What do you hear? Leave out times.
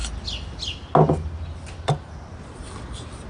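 Cooking utensils and dishes being handled: scattered clicks, scrapes and knocks.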